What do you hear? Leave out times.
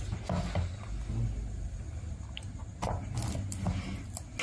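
A kitchen knife slitting and scraping the plastic shrink-wrap on a small cardboard box (an Apple Magic Mouse box).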